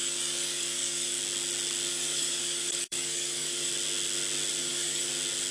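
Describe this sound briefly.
Steady electrical hum with hiss and a faint high whine: the recording's background noise with no one speaking.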